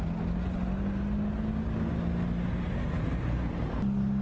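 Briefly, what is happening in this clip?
Ferrari F430's V8 engine running at low revs, its pitch wandering up and down.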